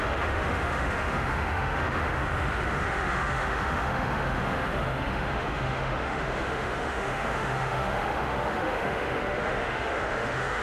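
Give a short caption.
An Airbus A320's twin IAE V2500 turbofans at takeoff thrust during the takeoff roll and climb-out. A high fan whine rides over a low rumble as the jet passes.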